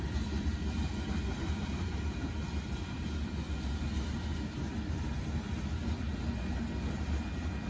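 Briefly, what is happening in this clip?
Loaded rock cars of a Union Pacific limestone freight train rolling past: a steady, loud rumble of steel wheels on rail with some clickety-clack over the joints.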